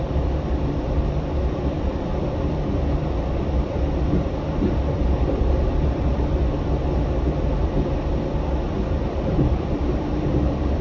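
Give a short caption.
Yurikamome rubber-tyred automated guideway train running along its guideway, heard from inside the car as a steady low rumble.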